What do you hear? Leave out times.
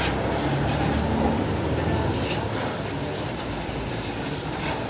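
Garden hose water spraying and splashing on a motorcycle, with scattered clicks and drips.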